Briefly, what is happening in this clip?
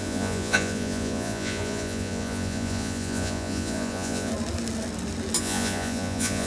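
Food sizzling on a steel teppanyaki griddle, with scattered sharp clicks and taps of the chef's metal spatulas against the plate.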